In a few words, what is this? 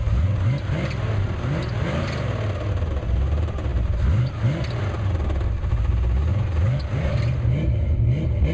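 car engine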